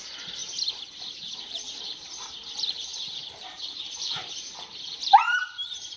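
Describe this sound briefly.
Many small birds chirping in a dense, rapid, continuous chatter.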